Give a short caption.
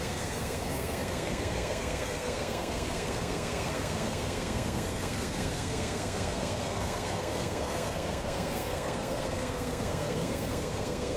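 A freight train passing through a station.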